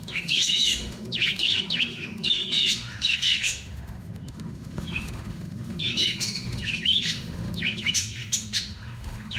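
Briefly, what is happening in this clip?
Budgerigars chirping and chattering in quick, warbling runs of short calls, in bursts with brief pauses between, over a steady low hum.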